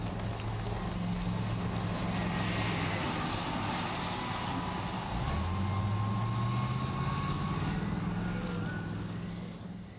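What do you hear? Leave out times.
Leclerc main battle tank driving past at speed: its engine runs with a thin high whine over loud track and running-gear noise.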